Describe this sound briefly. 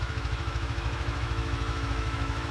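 Yamaha RMAX 1000 side-by-side on snow tracks.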